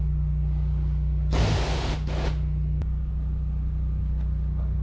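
Engine of a high-pressure drain jetter running steadily. About one and a half seconds in, a loud hiss lasts about a second: a short blast of water from the jetter lance.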